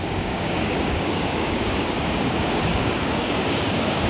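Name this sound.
creek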